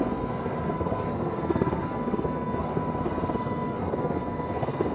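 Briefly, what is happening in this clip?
Military helicopter heard from inside the cabin with the door open: steady rotor and engine noise with a constant high turbine whine, mixed with wind rush on the microphone.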